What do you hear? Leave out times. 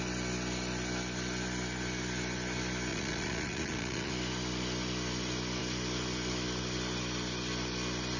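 Honda CD 70's small single-cylinder four-stroke motorcycle engine running steadily, driving a tubewell water pump.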